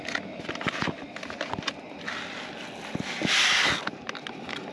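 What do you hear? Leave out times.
A packet of Zatarain's jambalaya mix being opened with crinkling and small clicks.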